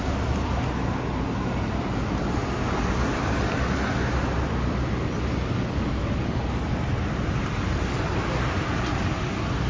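Steady road-traffic rumble with a low hum under it, and a vehicle passing close by near the end.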